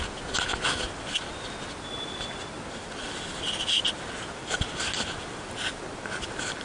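Handling noise on a hand-held action camera: scattered knocks, clicks and rubbing as it is turned and moved about.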